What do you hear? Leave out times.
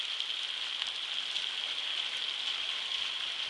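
Steady rain falling on floodwater and wet grass, a dense, even patter of drops.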